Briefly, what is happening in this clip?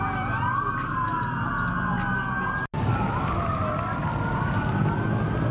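Several police car sirens wailing at once, their rising and falling tones overlapping out of step, over a low rumble of engines.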